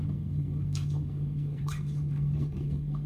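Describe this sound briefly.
Crunchy chewing of raw green apple: irregular crisp crunches and small wet clicks.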